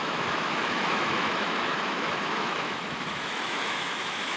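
Strong wind rushing and buffeting against the tent, a loud steady roar of noise that swells a little and then eases.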